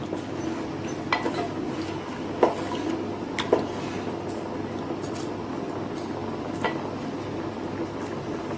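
Wooden spoon stirring watery rice and coconut milk in an aluminium pot, knocking against the pot's side about five times.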